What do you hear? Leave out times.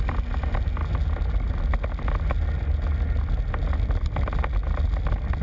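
ATV engine running steadily while riding a rough dirt trail: a heavy low rumble with frequent small knocks and rattles from the bumps.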